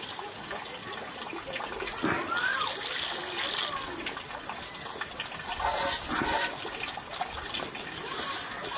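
Water poured in a trickle from an aluminium pot into a blackened cooking pot, with louder splashes about five and a half seconds in and again near the end.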